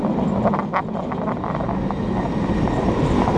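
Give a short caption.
San Francisco cable car riding along its track: a steady low hum with frequent clicks, knocks and clatter from the car running over the rails.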